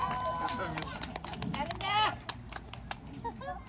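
Performers' voices calling out on stage, with one loud shout about two seconds in and a few short sharp taps.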